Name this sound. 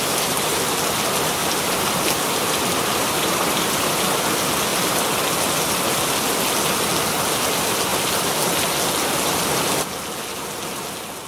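rain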